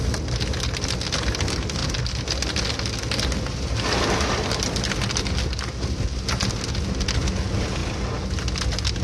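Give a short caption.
Heavy rain on a moving car, heard from inside the cabin, over the low rumble of the car driving and its tyres hissing through water on the road.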